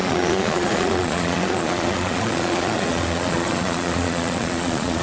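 Diesel semi-truck engine and exhaust running loud as the truck pulls away at close range, with a thin high whine above it.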